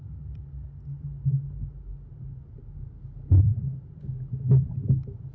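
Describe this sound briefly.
Muffled low rumble of a camera recording underwater, with a few sharp knocks as hands work a coral fragment into the reef.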